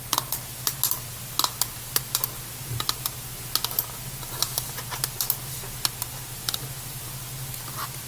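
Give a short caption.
Long fingernails tapping and scratching on a small black hard plastic case: a quick, irregular run of sharp clicks that thins out later.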